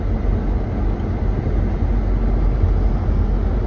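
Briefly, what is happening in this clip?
Road noise heard from inside a moving car.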